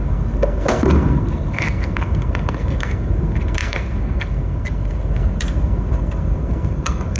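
A few sharp clicks and knocks from handling a cordless hammer drill, hard plastic and metal parts tapping. The loudest knock is about a second in, with single clicks spread through the rest, over a low steady background hum.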